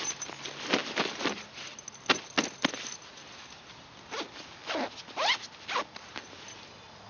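A zipper on a padded fabric cover being pulled in a series of short strokes, some of them rising in pitch, with fabric rustling between them.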